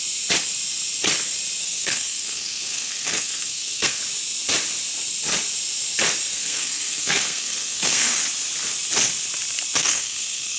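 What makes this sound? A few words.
knocking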